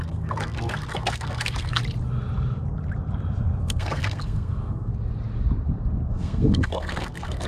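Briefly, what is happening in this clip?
Shallow river water splashing and trickling in irregular little bursts as a hand rinses a freshly cleaned bluegill in it, over a steady low rumble.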